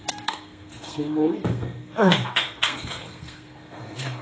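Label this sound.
wok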